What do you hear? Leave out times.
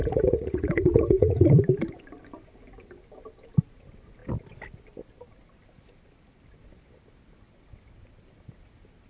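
Water splashing against a camera as a freediver ducks under the surface.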